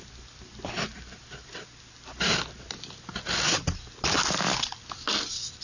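Plastic MagSafe power adapter being handled and turned over on a wooden tabletop, giving a series of short rubbing and scraping noises. The longest and loudest comes about four seconds in.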